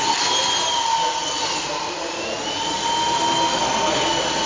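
Esky Honey Bee V2 micro RC helicopter in flight, its electric motor and rotors giving a steady high whine. The pitch sags briefly about two seconds in and then comes back up as the rotor speed changes.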